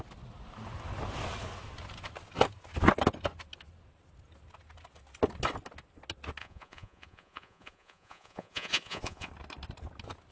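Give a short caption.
Woodworking at a bench: a few sharp knocks of wood and tools.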